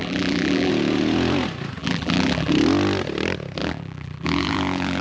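X Pro Templar 250's air-cooled single-cylinder four-stroke engine revving up and easing off under load on a dirt hill climb, with the throttle briefly closed about one and a half seconds in and again around three and a half seconds in.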